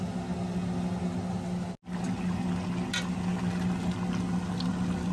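Chicken curry in coconut milk bubbling at a simmer in a stainless-steel pot, over a steady low hum. The sound breaks off for a moment about one and a half seconds in, and a spoon clinks once against the pot about a second later.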